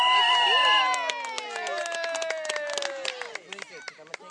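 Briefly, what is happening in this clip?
Overlapping high-pitched voices of young children and adults shouting and calling out.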